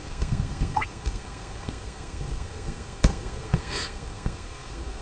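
Computer keyboard keys tapped as a short command is typed, with one sharper key click a little over two and a half seconds in. A short rising chirp about half a second in and a brief hiss about three and a half seconds in also sound over a low background rumble.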